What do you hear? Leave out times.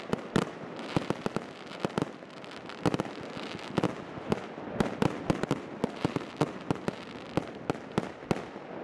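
Fireworks display: aerial fireworks bursting in a dense, unbroken barrage.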